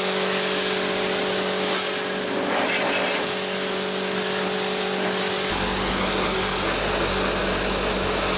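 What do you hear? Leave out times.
Pressure washer running: the pump motor's steady hum under the hiss of the high-pressure jet blasting caked mud off the car's body panels.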